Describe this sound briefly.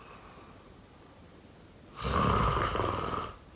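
A man snoring loudly in his sleep.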